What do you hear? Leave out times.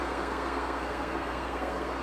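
Engine of a Merlo MultiFarmer 40.9CS telehandler running steadily under load as it pulls a four-furrow plough through the soil.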